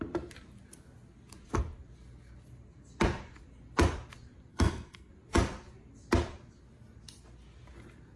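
Wooden soap loaf mold with a silicone liner, full of soap batter, knocked down on a table: two softer knocks, then five loud thumps a little under a second apart, tapping the mold to settle the batter and release air bubbles.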